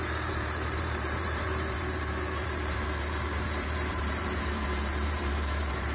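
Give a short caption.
A model 16-cylinder swashplate Stirling engine running steadily: a continuous mechanical whir over a low hum.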